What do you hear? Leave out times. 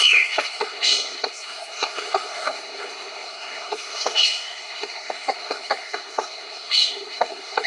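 Crimson-crested woodpecker pecking and chipping at bark, heard as runs of quick, light taps. Short, sharp falling chirps from birds are the loudest sounds, over a steady high-pitched whine.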